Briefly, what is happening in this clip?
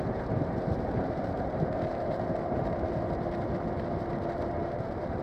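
Motor scooter engine running at road speed under a steady rush of wind and road noise.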